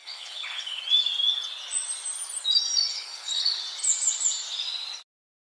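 Small birds singing, many high chirps and whistles over a steady background hiss; the sound cuts off suddenly about five seconds in.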